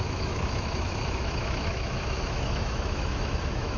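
Diesel engines of parked tour buses idling: a steady low rumble.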